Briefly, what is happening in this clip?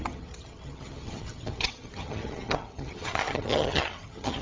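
Hard plastic LEGO Technic pieces clicking and scraping as they are handled and pressed together, with pins and small parts pushed into a lime-green beam. Many short clicks.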